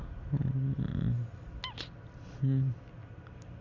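A man's low, sleepy hums, two of them: a longer one about half a second in and a short louder one near three seconds in, with a brief high squeak and a click between them.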